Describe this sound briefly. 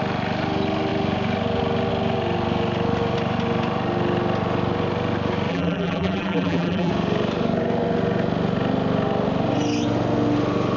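Husqvarna riding lawn mower's engine running steadily while the mower drives along.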